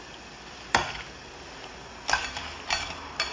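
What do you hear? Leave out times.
Kitchen utensils being handled: a handful of separate sharp clicks and knocks as a metal mesh strainer and chopsticks touch a ceramic bowl and a stainless steel pot.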